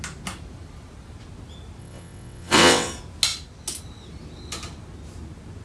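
A sharp metallic clack with a brief ring, a little under halfway through, then a few lighter clicks: a golf club being handled and clamped in a metal club-measuring machine.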